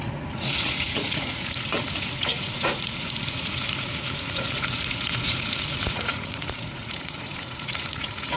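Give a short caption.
Sliced red onions frying in hot oil with mustard seeds in a stainless steel pot.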